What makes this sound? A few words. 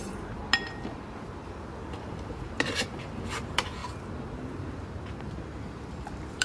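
dishes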